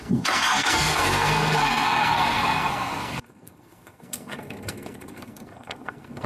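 A car engine running loudly for about three seconds and then cut off abruptly, followed by quieter scattered sounds.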